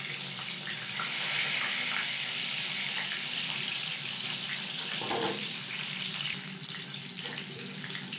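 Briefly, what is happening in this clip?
Green bell peppers frying in hot oil in a steel kadai: a steady sizzle that swells and fades, with a few sharp metal knocks from the pan and the slotted spoon.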